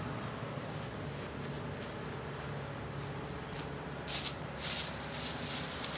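Insects calling steadily: a continuous high drone with a chirp pulsing about three times a second. About four seconds in, footsteps on grass and the rustle of dry brush being handled come in, louder than the insects.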